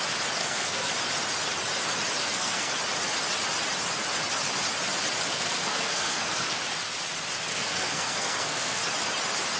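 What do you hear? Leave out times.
Steady hiss of heavy rain, with no thunder or other events.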